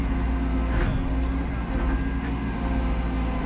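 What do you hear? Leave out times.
Menzi Muck M335 walking excavator's diesel engine running steadily, heard from inside the cab, as the hydraulic boom is worked, with a few faint knocks and clicks.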